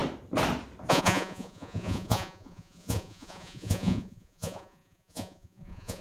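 Quick strokes against a stretched painting canvas, irregular at about two a second, each a brief swish, several with a dull thump from the canvas.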